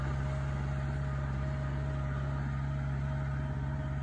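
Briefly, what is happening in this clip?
Diesel engine of heavy construction machinery running steadily at an even pitch.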